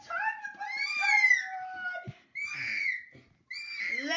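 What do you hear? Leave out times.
A high-pitched voice screaming and squealing in bursts without clear words.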